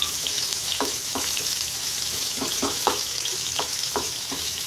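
Freshly added chopped onion and green chilli sizzling in hot oil in a kadai, just beginning to sauté. A wooden spatula stirs them, knocking and scraping against the pan about ten times.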